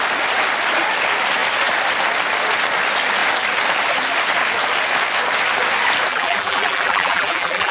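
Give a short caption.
Studio audience applauding steadily: many people clapping at once.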